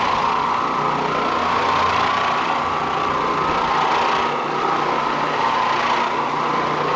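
Oreck Orbiter orbital floor machine running steadily with a steady motor hum, its nylon carpet brush scrubbing dry carpet to break up embedded dirt and raise the matted nap.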